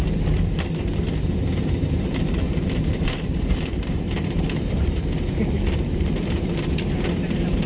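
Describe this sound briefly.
Cabin noise of a jet airliner on landing: a steady low roar of engines and rushing air.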